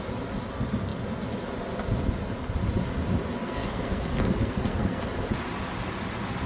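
Wind buffeting the camcorder's microphone: a steady, uneven low rumble.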